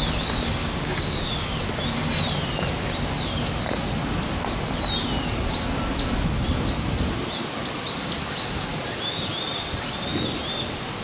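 A songbird calling a long run of repeated, arched, slurred whistled notes, about two a second, the notes lower and weaker near the end. Two sharp clicks about three and a half and four and a half seconds in, the second the loudest moment.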